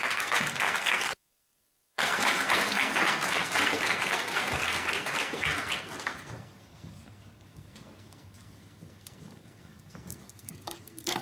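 Audience applauding, broken off briefly about one and a half seconds in and dying away about six and a half seconds in. A few faint knocks follow near the end.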